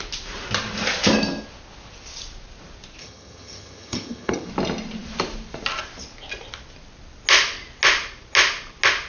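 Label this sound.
knife chopping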